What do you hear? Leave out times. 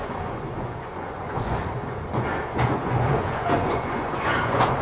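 Running noise of the Kirakira Uetsu, a 485-series electric train, heard from inside the carriage: a steady rumble of wheels on rails with a few sharp clicks as the wheels pass over rail joints and pointwork.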